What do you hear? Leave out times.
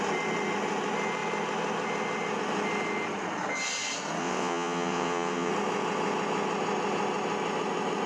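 Simulated truck diesel engine sound from the RC MAN truck's sound module, running steadily at idle.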